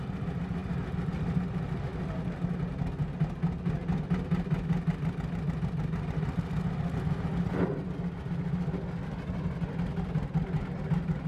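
John Deere two-cylinder tractor engine running steadily at low speed, with a rapid, uneven pulsing loudness, as the tractor is inched back and forth on a balance beam.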